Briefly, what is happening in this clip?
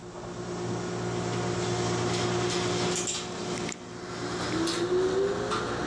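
Electric subway train running, heard from inside the car: a steady hum of several tones from the traction equipment.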